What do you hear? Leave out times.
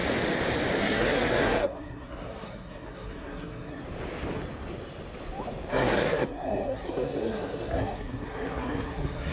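Wind buffeting the microphone in gusts.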